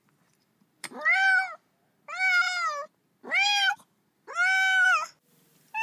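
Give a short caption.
A cat meowing over and over, about a dozen separate meows.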